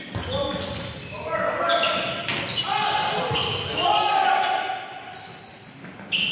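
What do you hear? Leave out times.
Players' shouts and calls mixed with sharp slaps of a volleyball being hit and bouncing on the hardwood floor, echoing in a large gymnasium.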